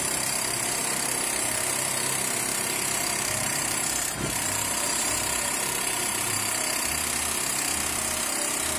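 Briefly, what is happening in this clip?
Electric demolition hammer chiselling into reinforced concrete, a loud steady rapid hammering.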